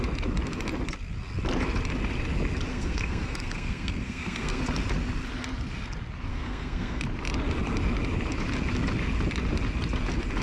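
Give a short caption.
Rocky Mountain Element C70 full-suspension mountain bike riding fast down a dirt trail: tyre noise on dirt and wind on the microphone, with frequent short rattles and knocks from the bike over the terrain and a high steady buzz that comes and goes.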